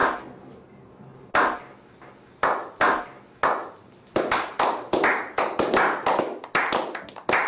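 A slow clap: single hand claps, each ringing out with an echo, about a second apart at first. From about four seconds in they come faster and closer together.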